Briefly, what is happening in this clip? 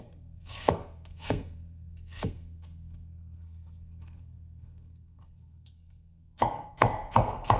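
Big vintage Chinese cleaver chopping red onion on a wooden cutting board: sharp knocks of the blade striking the board in bursts.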